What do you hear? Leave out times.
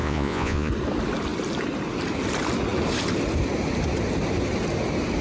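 Steady wind rumble on the microphone over the wash of surf breaking on a reef.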